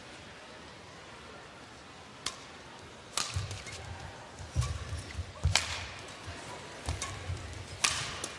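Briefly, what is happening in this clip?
A badminton rally.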